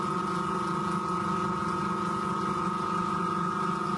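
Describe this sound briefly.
Vibratory polishing bowl running steadily: a constant machine hum with a steady high tone on top, as metal parts churn through the wet polishing media.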